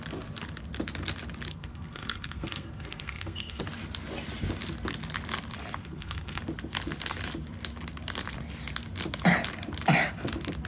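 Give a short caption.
Soft crackling and rustling from fingers handling and kneading a small piece of sticky putty candy close to a clip-on microphone.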